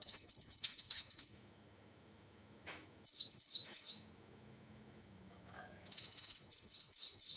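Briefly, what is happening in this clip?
Female kolibri wulung sunbird singing.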